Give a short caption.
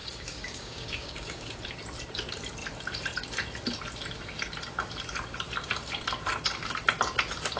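Black UV ink glugging and dripping out of an upturned bottle into a UV printer's ink tank.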